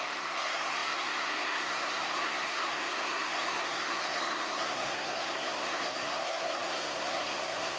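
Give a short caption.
Fendt 939 Vario tractor and Krone BiGPack large square baler working straw: a dense mechanical clatter over the engine's drone, with a steady high whine. It fades gradually as the outfit moves away.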